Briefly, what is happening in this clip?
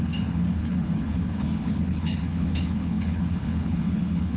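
Steady low rumble of a running machine, with a few faint small clicks and scrapes of a hand tool against the sand mold.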